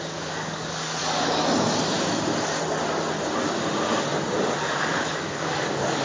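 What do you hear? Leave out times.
Self-serve car wash high-pressure system: a few sharp clicks.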